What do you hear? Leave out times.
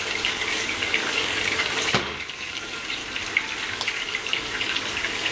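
Beef burger patty sizzling in hot oil in a frying pan, a steady hiss, with irregular clicks and clatter from plastic packaging, utensils and a board being handled.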